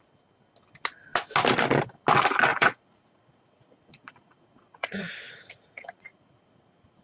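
Hard plastic makeup containers and tools being rummaged through and set down on a table: a dense clatter of clicks for about two seconds, then a shorter, quieter rattle a couple of seconds later.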